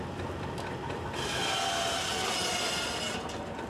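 Steam-traction-engine-driven shingle mill running, its saw cutting through a wooden block for about two seconds, starting about a second in, over the steady noise of the machinery.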